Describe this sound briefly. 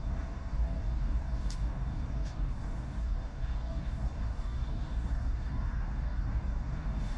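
Steady low vehicle rumble while waiting in a drive-thru lane.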